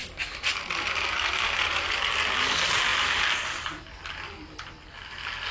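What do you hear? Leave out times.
Toy remote-control JCB backhoe's small electric motor and plastic gearbox whirring as it drives.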